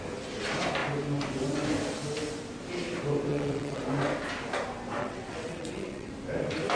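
Sheets of paper being handled and slid across a table while documents are signed, with faint murmured voices; a louder rustle about six and a half seconds in.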